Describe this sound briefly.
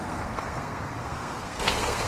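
Road traffic.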